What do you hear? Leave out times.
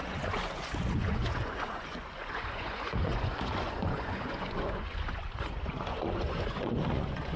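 Muffled underwater sound of a capsized sea kayak.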